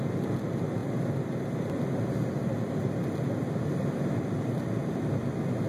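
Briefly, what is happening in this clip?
Jet airliner's turbofan engines heard from inside the cabin.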